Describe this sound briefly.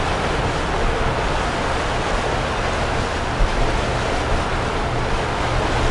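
Wind buffeting the microphone over a steady wash of water, with a low engine rumble from boats passing on the river.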